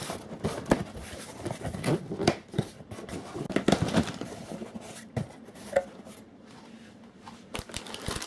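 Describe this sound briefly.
A cardboard box being opened and rummaged through, with plastic food packages crinkling as they are lifted out. The rustling and crinkling comes in irregular bursts with short pauses between them.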